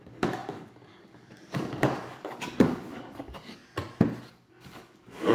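Unboxing handling sounds: paper and plastic packaging rustling, with several sharp knocks and clatters as parts are taken out of the box. The loudest, longest rustle comes near the end.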